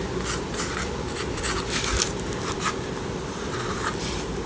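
Paintbrush scratching against a wooden letter in short, irregular strokes as paint is worked onto it.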